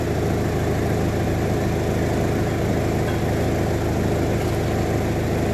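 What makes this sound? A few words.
forklift engine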